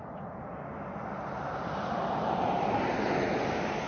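A pickup truck passing close by on the highway: tyre and engine noise swells to a peak about three seconds in, then fades as it goes by.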